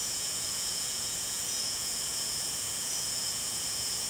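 Handheld heat-shrink gun running with a steady hiss while it heats a plastic wiper-arm bushing to soften it.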